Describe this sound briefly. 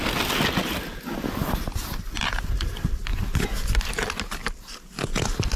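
Close, irregular rustling and crinkling with scattered small clicks and crackles.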